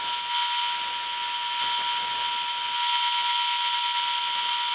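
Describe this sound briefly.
Wood lathe running with a steady whine as a turned wooden lure blank spins. 220-grit sandpaper pressed against the spinning wood adds a rough hiss.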